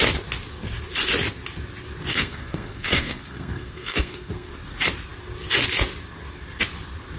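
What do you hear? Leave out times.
A pink sponge being torn apart by hand.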